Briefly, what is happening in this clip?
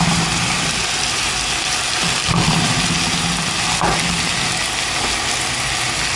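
Sausages and onions sizzling steadily in a frying pan, with a handful of sharp clicks as a metal fork pricks the sausages and knocks against the pan.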